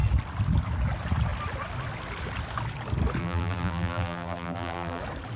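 A bicycle's front wheel rolling through shallow floodwater, with steady swishing and splashing of water around the wheel and a few soft knocks.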